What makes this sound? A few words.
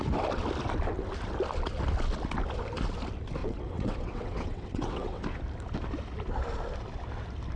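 fish splashing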